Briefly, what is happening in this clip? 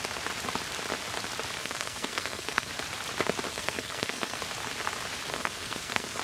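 Steady rain falling on bamboo foliage, with many single drops ticking sharply through it.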